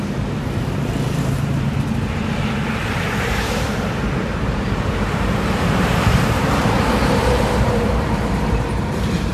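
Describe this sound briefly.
Highway traffic passing close by: container trucks and cars, with a steady low rumble and noise that swells and fades as each vehicle goes past.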